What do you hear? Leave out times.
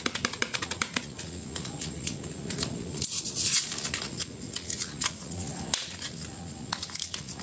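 A soap bar's paper-card wrapper being handled and torn open by hand: a run of irregular crackles and sharp paper snaps.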